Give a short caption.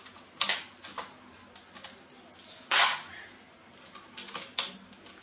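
Keycaps being pulled off an Azio Retro Classic mechanical keyboard by hand: a run of sharp plastic clicks and snaps as caps come off their switches.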